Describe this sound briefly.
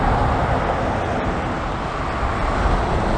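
Heavy semi-trailer trucks hauling race car transporters drive past one after another, their diesel engines running under load over loud tyre and road noise.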